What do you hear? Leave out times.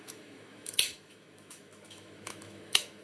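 Scissors snipping the plastic bottom of a black orchid net pot to cut its openings larger.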